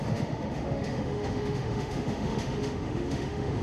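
Roller coaster car rumbling and clattering along its track, with many irregular clicks. A faint steady hum joins about a second in.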